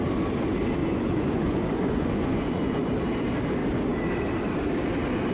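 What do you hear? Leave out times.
R42 subway train (St. Louis Car Co. cars) running into an underground station along the platform: a loud, steady rumble of steel wheels on the rails, with short high wheel squeals now and then.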